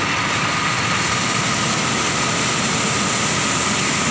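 Fire truck's engine running steadily with its water pump engaged, a loud even drone with a constant high whine over it.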